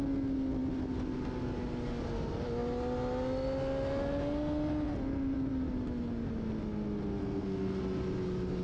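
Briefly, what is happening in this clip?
A racing car's engine running hard for the whole stretch.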